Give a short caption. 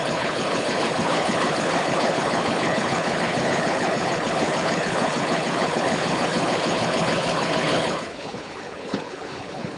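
WDG3A diesel locomotives running past on the track, a steady engine-and-wheel noise with a strong hiss on top.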